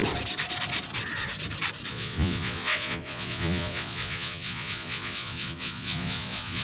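Motorcycle rear brake pad rubbed by hand on sandpaper in quick, even back-and-forth strokes, several a second. The pad's rusty friction face is being sanded flat.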